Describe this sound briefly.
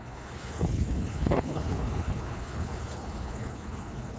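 Car door opening and closing as a person gets out.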